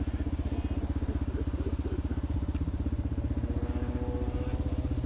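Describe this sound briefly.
Motorcycle engine idling steadily at a standstill, a constant low running sound close to the microphone.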